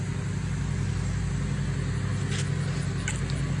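Cordless drill running at a steady speed, spinning a canvas while paint is squeezed onto it; a constant low motor hum.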